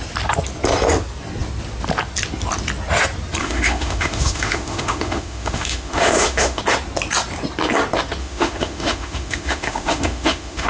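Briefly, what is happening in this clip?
Close-miked chewing and biting of spicy Korean instant noodles with stir-fried bok choy, chili and squid: a steady run of wet mouth sounds and crunchy bites.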